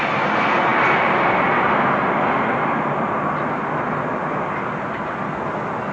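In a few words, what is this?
airplane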